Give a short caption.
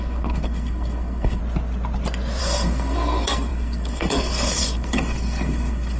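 A silicone spatula stirring and pressing rice into a pan of soup.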